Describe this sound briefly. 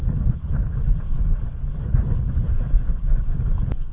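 Wind buffeting the microphone of an action camera on a mountain bike riding along a snow-covered trail, a steady low rumble with the tyres rolling over the snowy ground.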